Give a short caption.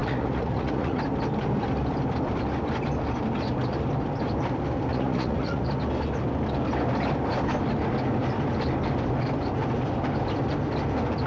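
Freight train rolling along the track: a steady, loud low rumble of wheels on rail, with faint clicking and rattling.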